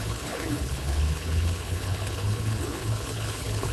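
Onions and plant-based burger patties frying in a nonstick pan: a steady sizzle with faint scattered crackles.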